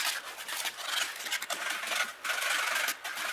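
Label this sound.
spray paint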